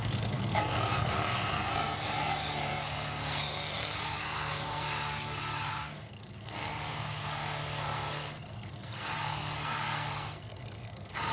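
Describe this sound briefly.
Rikon drill press switched on with a click, its motor spinning up and running steadily while a 120-grit sanding mop rasps against a laser-engraved plywood disc, sanding off the laser residue around the engraved letters.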